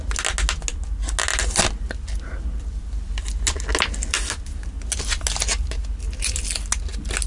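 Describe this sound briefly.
Packaging being peeled and torn off a lollipop-shaped cosmetic.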